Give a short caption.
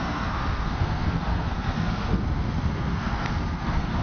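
Steady outdoor rumble of wind buffeting the camcorder's microphone, mixed with the hum of road traffic.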